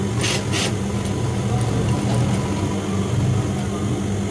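Industrial sewing machine motor humming steadily, with two brief rustles of fabric being handled under the presser foot in the first second.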